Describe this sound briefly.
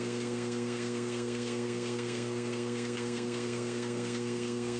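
Treadmill motor humming steadily under a light, frequent ticking of a small dog's claws on the moving belt.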